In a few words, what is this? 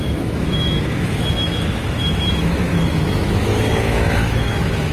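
traffic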